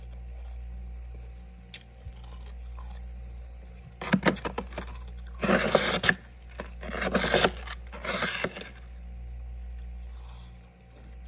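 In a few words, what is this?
spoon scraping frost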